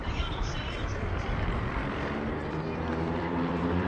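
Busy city-square ambience: passersby's voices over a steady background noise, with a low engine hum from a vehicle coming in and growing louder in the second half.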